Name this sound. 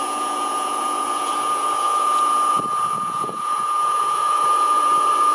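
motor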